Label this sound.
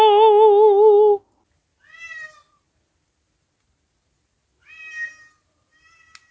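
cat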